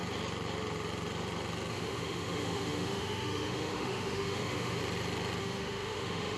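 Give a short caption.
Predator 28RX stump grinder's engine running steadily under load as its toothed cutter wheel grinds into an oak stump.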